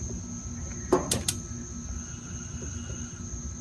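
A gas grill's knob igniter clicks twice in quick succession a little over a second in. A steady high-pitched insect drone carries on underneath.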